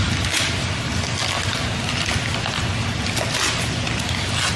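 Food frying in hot grease: a steady sizzle with scattered sharp pops and crackles.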